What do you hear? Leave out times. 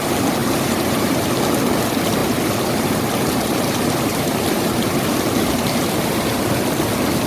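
Heavy rain falling in a steady hiss.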